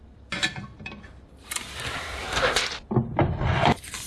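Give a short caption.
Handling noises from a resin 3D printer being set up: rubbing and scraping with several sharp clicks.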